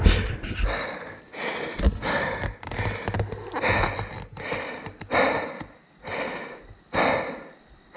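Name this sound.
breathing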